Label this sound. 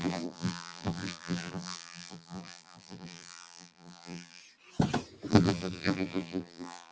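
board eraser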